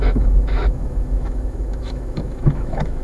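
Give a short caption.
Steady in-cabin rumble of a car driving slowly over broken, potholed asphalt, with road noise and occasional knocks and rattles.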